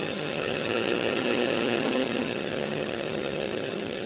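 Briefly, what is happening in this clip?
Suzuki Hayabusa inline-four engine of a sand rail running hard under load, heard on board.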